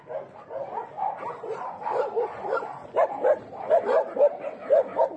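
Dogs barking and yipping as they play, a run of quick short barks coming louder and faster in the second half.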